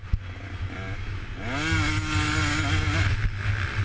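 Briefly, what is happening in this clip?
Motocross bike engine being ridden hard, its pitch repeatedly climbing as it revs and dropping at each gear change, over heavy wind rumble on a helmet-mounted camera.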